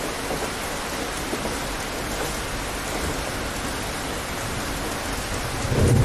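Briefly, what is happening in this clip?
Steady rain falling.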